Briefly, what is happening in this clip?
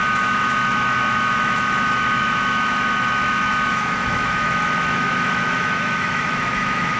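Gildemeister N.E.F. 480 CNC lathe turning a metal part under coolant, running with a steady whine of several high tones over a low hum.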